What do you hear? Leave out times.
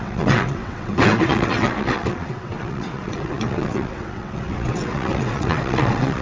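Hitachi ZX200-3 excavator's diesel engine running steadily while the boom, arm and bucket are worked hydraulically, with several bunches of sharp metallic clanks and knocks.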